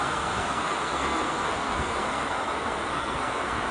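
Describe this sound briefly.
Steady loud rush of falling water from the Vloman Kill falls.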